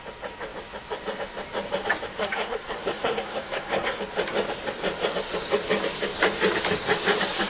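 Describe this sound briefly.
Narrow-gauge steam locomotive approaching slowly and drawing alongside, its steam hissing over a dense run of clicks and knocks from wheels and motion. The sound grows steadily louder as it nears.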